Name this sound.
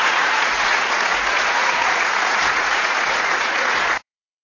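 applause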